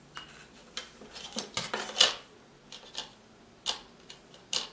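Irregular plastic clicks and taps from handling a graphics card's triple-fan shroud, with a quick cluster of knocks about one and a half seconds in and a few single clicks after.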